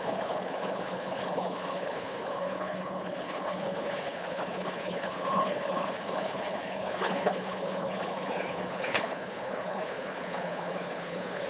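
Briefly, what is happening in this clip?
Komatsu hydraulic excavators' diesel engines running steadily as they dig and move wet soil, with a few sharp knocks spread through.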